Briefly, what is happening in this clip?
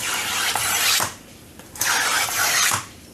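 Cardboard trading-card boxes being slid against one another and restacked by hand.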